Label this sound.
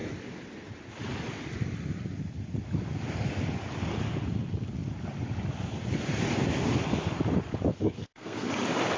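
sea waves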